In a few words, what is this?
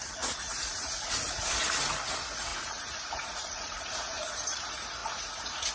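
frying oil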